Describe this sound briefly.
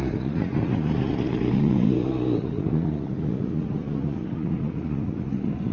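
British Touring Car Championship cars' turbocharged four-cylinder engines idling steadily.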